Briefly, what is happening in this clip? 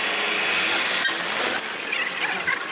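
Road traffic heard from inside a car.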